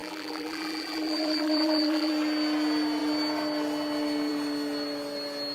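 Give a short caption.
Electric motor and propeller of an XFly GlaStar RC plane on a 3s battery in flight.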